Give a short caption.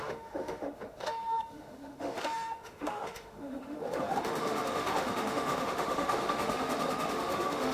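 Singer EM9305 embroidery machine stitching out a design, the needle bar running under its motor.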